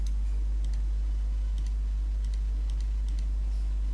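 Computer mouse clicking: a quick cluster of clicks at the start, then single clicks scattered through, over a steady low electrical hum.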